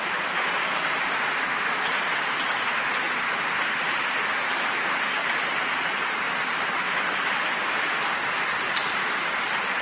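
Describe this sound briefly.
Audience applauding steadily, slowly fading.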